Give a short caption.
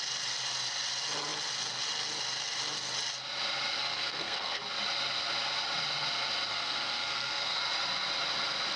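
Homemade belt-driven wood lathe running while a turning chisel cuts a spinning wooden spindle: a steady scraping hiss of the cut over the even hum of the machine.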